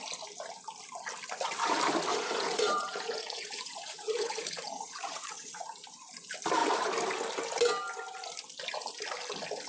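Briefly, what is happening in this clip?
Water being scooped out of a desert cooler's water tank with a steel bucket.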